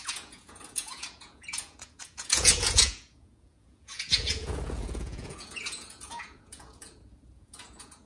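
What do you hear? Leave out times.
Budgerigars chirping and chattering in short, irregular bursts.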